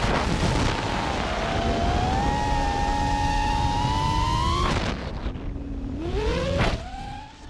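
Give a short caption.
Racing quadcopter's Emax 2306 2400KV brushless motors on APC 5x4x3 three-blade props, heard from the onboard camera: a whine that rises and falls as the throttle changes, over rushing wind noise.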